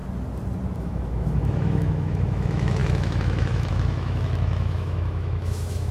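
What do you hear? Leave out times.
An engine passing by.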